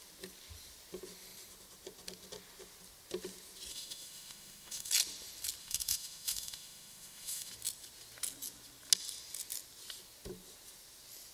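Scattered light footsteps and clothing rustles of people walking across a hard floor in a small room: soft knocks and sharp little clicks over a steady hiss, busiest in the middle, with the sharpest click about eight and a half seconds in.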